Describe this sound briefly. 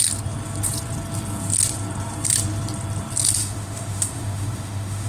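Pinches of chopped fresh parsley dropped from the fingers onto minced meat in a bowl: about a dozen short, crisp rustles at uneven intervals, over a faint steady hum.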